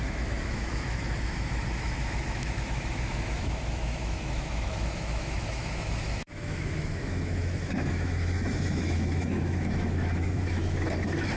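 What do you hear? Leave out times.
Tugboat engine running, a steady low drone.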